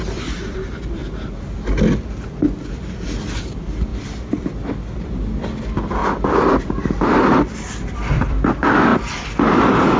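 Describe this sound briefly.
Cardboard gift box and paper packaging being handled by hand: card sliding and scraping, paper rustling, and a few sharp taps.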